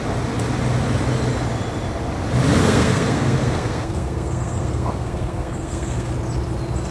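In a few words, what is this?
truck engine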